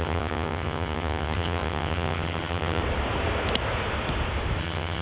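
Boeing 777 jet airliner's engines at high thrust as it rolls down a soaked runway on its takeoff run, a steady jet rumble mixed with the hiss of spray. Rain and wind hit the microphone, with scattered ticks of drops.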